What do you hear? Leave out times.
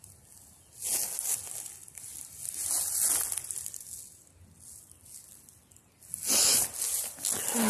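Dry leaves and grass rustling and crackling in several short bursts.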